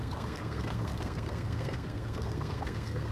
Schiemond, Rotterdam, Nederland - Lloydkade.
The sound of small waves against the dock.
Binaural recording.